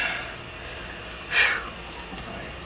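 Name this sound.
license plate hardware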